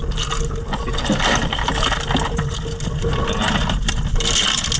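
Small sikad-sikad conch shells clattering and clicking against each other as they are handled and tipped from a container into a plastic tub. The clatter is densest about four and a half seconds in.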